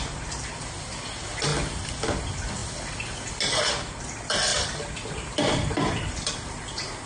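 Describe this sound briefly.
Metal spatula scraping and knocking against a metal wok while grated coconut is stirred and turned, in about ten irregular strokes.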